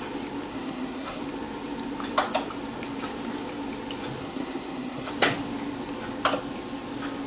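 Cat licking a sheer curtain: four short, sharp wet tongue clicks, two close together, then one and another a second apart, over a steady low hum.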